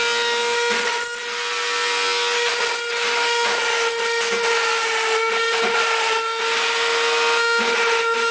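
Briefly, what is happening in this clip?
Router spindle of a Phlatprinter MKII foam-cutting CNC machine whining at a steady pitch as it cuts a foam sheet, with the hiss of the bit through the foam.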